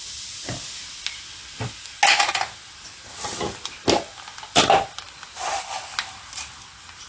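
Nigella (black cumin) seeds frothing and sizzling as they hit hot sesame oil, the hiss fading within the first second or so. It is followed by a few sharp clinks of a metal spoon against the pan, the loudest about five seconds in.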